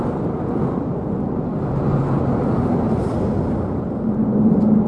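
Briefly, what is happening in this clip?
Steady, dense mechanical noise of engines and traffic, swelling and fading a little, with no single source standing out.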